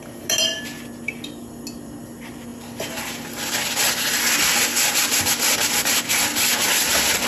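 Paper towel rubbing and rustling against a knife with a wooden handle as it is wiped after soaking, a dense scratchy rustle from about two and a half seconds in until just before the end. A short sharp click about half a second in.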